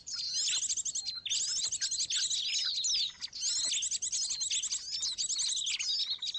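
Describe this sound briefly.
Bird-lure recording of many small songbirds calling together: a dense, unbroken mix of rapid chirps, trills and whistles, the kind of noisy small-bird combination played to draw birds in for trapping.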